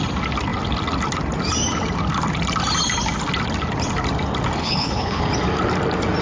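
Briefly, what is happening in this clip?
Thin stream of water pouring steadily from a plastic container into a shallow glazed ceramic dish of water, trickling and splashing, with a few brief sharper ticks along the way.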